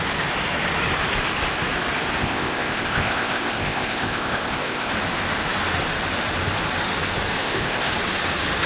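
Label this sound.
waterfall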